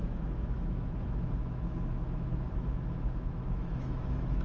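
Steady engine and road rumble heard inside a pickup truck's cab while driving, with a faint steady whine above it.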